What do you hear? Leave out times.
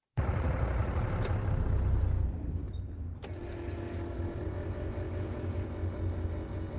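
Diesel engine of an International 4300 truck running, cutting in and out suddenly.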